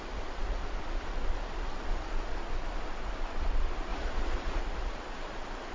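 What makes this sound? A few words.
stream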